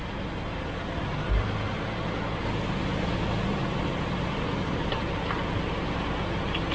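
Steady low background hum, with a dull thump about a second in and a few light clicks near the end as wiring and the plastic lower dash trim panel are handled.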